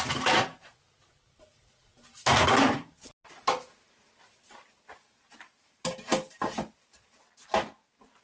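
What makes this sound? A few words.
woodworking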